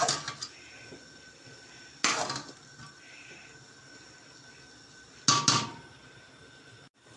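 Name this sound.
cooking pot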